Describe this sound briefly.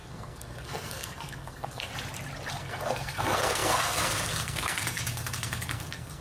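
Water splashing and sloshing in several bursts as a German Shorthaired Pointer swims, over a steady low hum.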